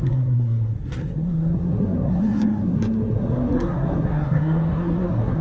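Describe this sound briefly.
2017 BMW M2's turbocharged 3.0-litre straight-six with a performance exhaust, heard from inside the cabin under hard track driving.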